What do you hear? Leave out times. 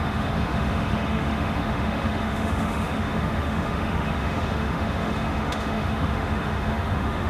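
Steady rumble of a train running out of sight, with a constant low hum, slowly fading over the stretch; a few faint clicks come through it.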